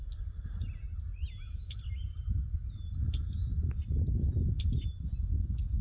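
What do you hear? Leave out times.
Songbirds chirping and whistling.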